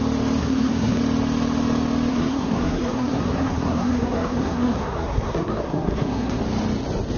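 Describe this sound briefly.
Engine of a 400 cc 4x4 ATV running hard under steady throttle, its note holding nearly level.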